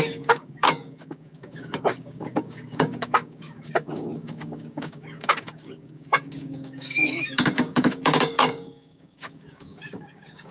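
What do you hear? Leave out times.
Scattered sharp knocks and clacks of wooden boards being handled and set against each other.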